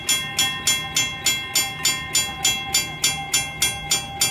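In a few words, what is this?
train wheels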